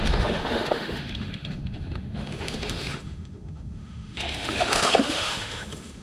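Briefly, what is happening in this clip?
Water splashing beside a fishing boat, mixed with handling noise.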